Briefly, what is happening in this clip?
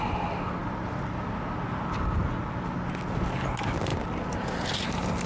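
Small fish being unhooked by hand from a high-low bottom rig: scattered light clicks and taps from the hook, sinker and line, over a steady low rumble.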